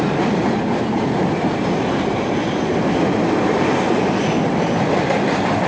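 MBTA Orange Line subway train pulling out of an underground station, its cars running loudly and steadily past the platform until the last car clears the platform near the end.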